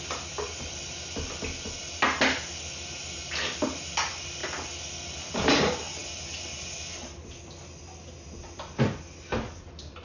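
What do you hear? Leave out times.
Kitchen tap running into a stainless-steel sink while a wooden cutting board is rinsed and scrubbed, with repeated clatters and knocks of the board and dishes against the sink.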